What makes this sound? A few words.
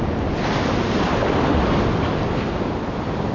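surf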